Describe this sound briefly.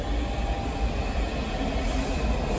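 Washington Metro train running in through the tunnel and braking to a stop at the platform.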